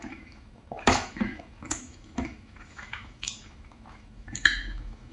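Close-miked mouth sounds of drinking and eating: swallows of chocolate milk and chewing, heard as a string of short wet clicks and smacks, about eight in all. The loudest come about a second in and about four and a half seconds in.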